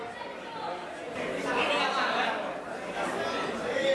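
Overlapping chatter of many spectators' voices, no single speaker clear, with one louder voice rising about two seconds in.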